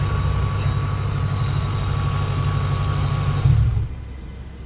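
2007 Mustang GT's 4.6-litre V8 idling steadily, freshly refilled with 5W-20 oil, then shut off about four seconds in with a brief surge as it stops.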